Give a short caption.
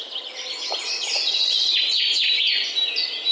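Birds singing.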